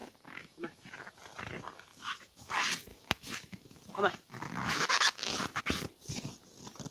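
Siberian husky vocalizing in short, irregular sounds, one of them gliding up and down in pitch, mixed with scuffing and rustling as its harness is handled in the snow.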